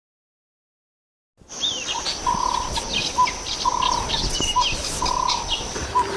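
Silence for about the first second and a half, then birds calling: a whistled note repeated roughly every half second, with higher chirps and quick sweeping calls over a steady high buzz.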